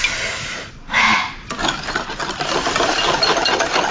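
Hand whisk beating instant coffee, sugar and hot water for dalgona coffee in a cup: a rapid, continuous rasping scrape of the whisk against the cup, with a brief louder rush of noise about half a second in.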